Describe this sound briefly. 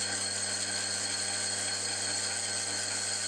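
Tom Senior milling machine running under power feed, its cutter milling a flat along an M10 threaded bar.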